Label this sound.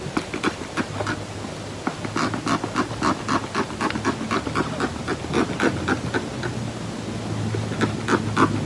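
hair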